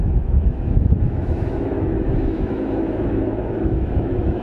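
Steady low rumble of wind on the microphone, with the distant running of a passenger train on the valley line below.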